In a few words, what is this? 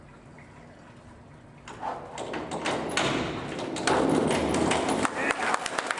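crowd applause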